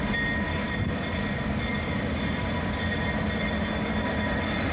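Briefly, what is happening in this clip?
EMD GP38-2 and GP38 diesel locomotives, each with a 16-cylinder two-stroke engine, approaching at about 10 mph, giving a low steady rumble.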